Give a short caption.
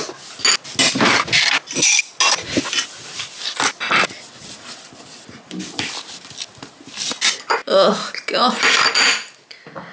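Small hard objects clinking and knocking as they are put down and moved about on a stone desktop, with a tissue rustling as it wipes.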